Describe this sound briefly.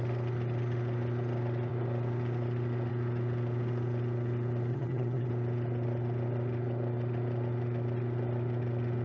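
Lathe running at a steady speed with a loud, even motor hum, while oil-dipped 600-grit sandpaper is held against a spinning antique sewing machine handwheel to polish it.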